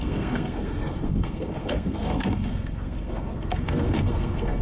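Wind buffeting the microphone on an open boat at sea, with a steady low rumble. Scattered sharp clicks and knocks come from the fishing reel and rod gear as the reel is wound in against a heavy fish.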